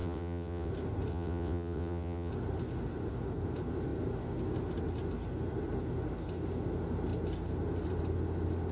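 Steady low drone of an airliner's engines and rushing airflow, heard inside the passenger cabin during the descent to landing.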